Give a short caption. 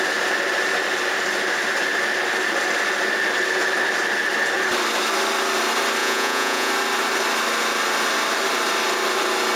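Small electric food processor running steadily as vegetables are pushed down its feed tube and chopped.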